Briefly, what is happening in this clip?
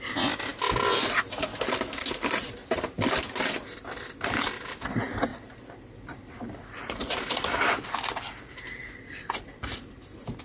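Paper rustling and scattered light clicks as a disc-bound paper planner with a plastic cover is handled and opened, and its pages are turned.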